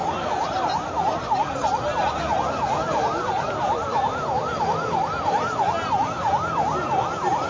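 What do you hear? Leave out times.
Sirens sounding continuously: a rapid yelping warble, with a slower wail that rises and falls over it now and then, against the general noise of a large crowd.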